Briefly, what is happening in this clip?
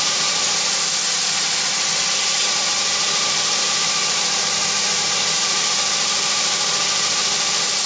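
Belt grinder running steadily: a constant motor hum under a loud, even hiss.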